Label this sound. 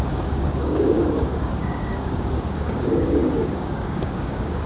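pigeon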